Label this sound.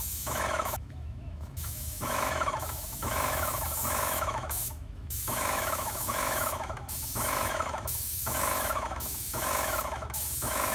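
paint sprayer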